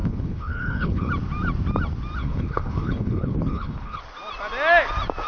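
Birds, likely geese, calling in a run of short honks, about three a second, then one louder drawn-out call near the end. Wind rumbles on the microphone underneath.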